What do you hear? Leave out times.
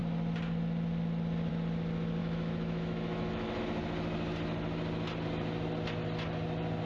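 Detroit Diesel V12 in the Randall Delta Force 750 'Earthquake' four-wheel-drive tractor idling steadily.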